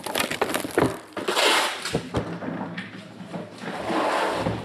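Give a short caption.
Cellophane shrink-wrap crackling and crinkling as it is torn and pulled off a trading-card hobby box, with a few knocks of the box being handled.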